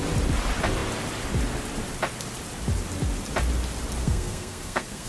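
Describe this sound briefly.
Steady rain with a low rumble of thunder, laid over a mellow lo-fi track with sustained keys and a slow, even drum beat.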